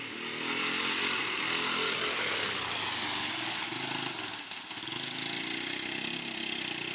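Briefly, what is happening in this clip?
Four-wheeler (ATV) engine revving up and down as it is ridden through mud.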